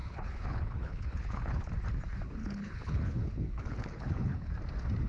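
Wind buffeting the microphone and tyres rolling over a dry dirt trail as a downhill mountain bike descends at speed, with scattered clicks and rattles from the bike.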